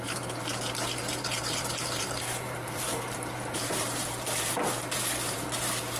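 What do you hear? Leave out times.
Kitchen handling sounds.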